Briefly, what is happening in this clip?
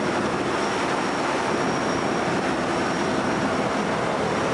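B-17 bomber's four Wright R-1820 Cyclone radial engines running steadily, heard from inside the fuselage as a loud, unbroken drone with a thin high whine over it.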